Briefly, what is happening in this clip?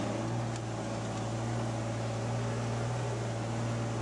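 Magirus-Deutz 192D11 fire engine's air-cooled Deutz diesel running steadily under way, heard from inside the cab as a constant low drone.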